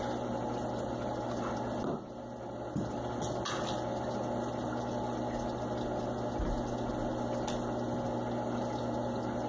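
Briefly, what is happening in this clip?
Saltwater aquarium's pump and water circulation running with a steady low hum and a water rush, broken by a few sharp clicks or knocks, four of them loud.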